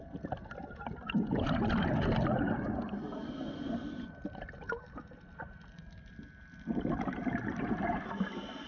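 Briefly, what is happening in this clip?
Scuba diver breathing through a regulator underwater: a high hiss on each inhale.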